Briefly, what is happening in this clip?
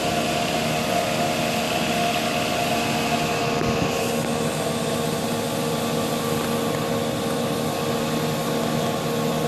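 Machine-driven rice-husk blower running steadily, conveying husk through a pipe and pouring it from a spout into a boat's hold: an even mechanical hum with a rushing hiss.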